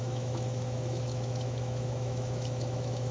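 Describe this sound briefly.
Kitchen faucet running steadily as water pours over a squirrel monkey held under the stream, with a steady low hum beneath.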